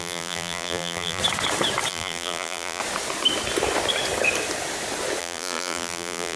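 Bamboo partridges giving soft, quick chip notes, about five a second for a couple of seconds, then a few more, with faint clicks. A short, loud rustle about five and a half seconds in.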